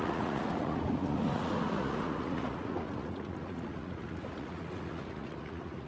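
Low steady engine hum from the helicopter destroyer Kaga and her tug, heard across the water, with a rushing noise that swells over the first couple of seconds and then eases.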